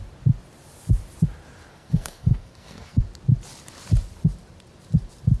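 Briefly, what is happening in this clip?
Slow heartbeat.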